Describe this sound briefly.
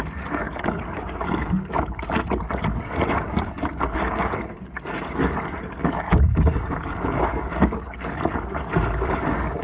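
Water sloshing and splashing against the nose of a stand-up paddleboard as it is paddled along, an uneven run of splashes over a low rumble.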